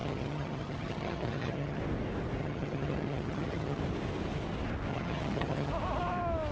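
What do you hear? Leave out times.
Steady rush of wind over the microphone of a snowmobile moving fast down a snowy trail, with the machine's engine and track noise mixed into it.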